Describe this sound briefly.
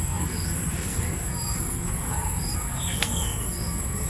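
Outdoor pasture ambience.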